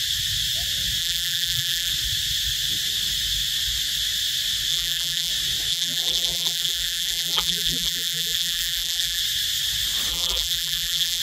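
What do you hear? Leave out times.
Steady high-pitched drone of insects, with a few faint low hooting calls now and then.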